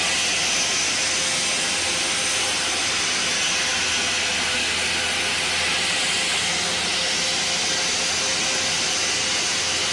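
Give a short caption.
Large vertical band saw in a sawmill running and cutting timber: a loud, steady hiss of the blade in the wood with a few constant whining tones, with no break.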